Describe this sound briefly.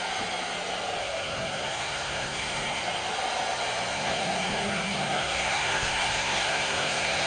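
Electric rotary carpet agitator, a pole-mounted polisher-type motor spinning a round brush pad, running steadily while it scrubs a longer-pile carpet.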